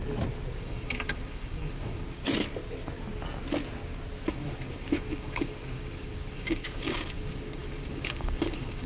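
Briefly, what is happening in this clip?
Hand work in a car's engine bay.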